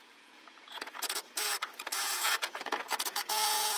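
A cordless drill/driver whines in short runs, with a longer steady run near the end, as it winds screws hard into the truck bed's untapped tie-down holes. Clicks and knocks of the metal bracket being handled come in between.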